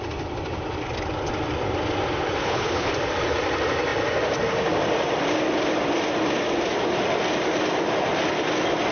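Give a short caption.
Diesel-hauled passenger train: a horn blast.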